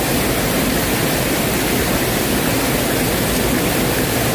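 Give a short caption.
Mountain stream swollen after rain, its water rushing steadily over rocks, loud and close.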